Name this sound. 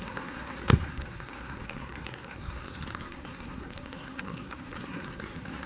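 golf club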